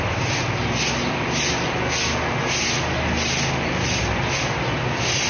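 Cat licking its paw while grooming: soft, quick rasping licks at about two to three a second, over a steady low hum.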